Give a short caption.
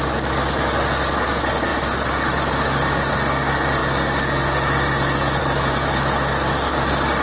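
Borewell drilling rig running steadily under load: its engine and air compressor drive the drill string while compressed air blows water and rock slurry out of the bore in a continuous hissing spray, over a low steady drone.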